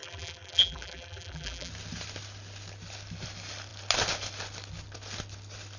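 Plastic packaging crinkling and rustling as it is handled and unwrapped, with a louder crackle just after four seconds and a brief sharp high blip about a second in. A steady low hum runs underneath.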